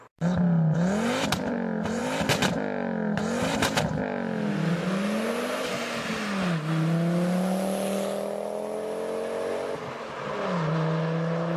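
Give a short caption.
Volvo 850 five-cylinder engine, heard faintly on the move.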